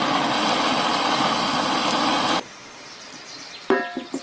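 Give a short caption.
Hand-held gas torch on a blue gas cartridge blowing its flame into the kindling of a wood stove.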